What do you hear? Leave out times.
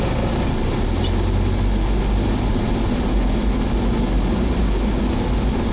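Steady low road and engine noise heard inside a moving car's cabin, the tyres rumbling on a concrete road.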